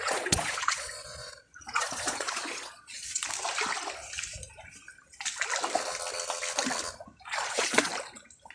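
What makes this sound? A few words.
wading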